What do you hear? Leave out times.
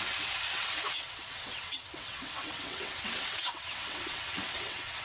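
Sliced mushrooms sizzling and steaming in a large stainless steel wok over a wood fire.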